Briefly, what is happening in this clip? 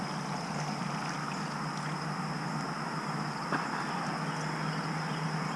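Steady rush of flowing creek water.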